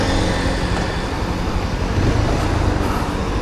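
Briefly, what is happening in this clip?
Bajaj Pulsar 220F's single-cylinder engine running steadily while the bike is ridden.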